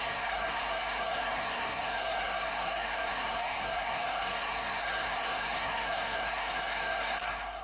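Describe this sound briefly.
Heat gun blowing steadily, a fan whine of several even tones over a rush of air.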